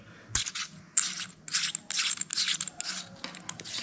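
Handling noise from a small plastic adapter and its cable being turned over in the hands: a quick run of short, scratchy rustles and scrapes, with a soft knock about half a second in.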